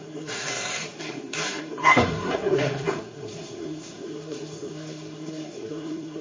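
A sharp knock with a brief ringing tone about two seconds in, followed by a smaller one, over a steady low hum; a couple of soft shaking or rustling sounds come just before it.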